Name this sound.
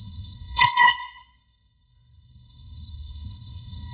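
air horn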